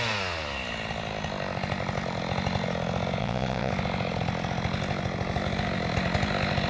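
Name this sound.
chainsaw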